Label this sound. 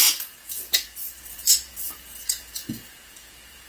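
hole punch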